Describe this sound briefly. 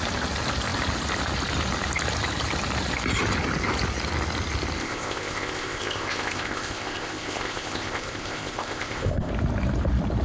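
Hot fat sizzling in a large wok as fried lamb pieces are lifted out with a wire skimmer, dripping.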